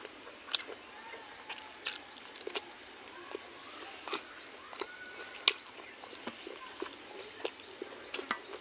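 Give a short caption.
Close-up eating sounds: chewing and lip-smacking with many short, sharp wet mouth clicks, and fingertips gathering rice on a steel plate.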